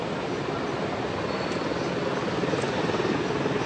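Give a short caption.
Airbus A350-900's Rolls-Royce Trent XWB turbofan engines heard from the ground as the airliner flies its final approach.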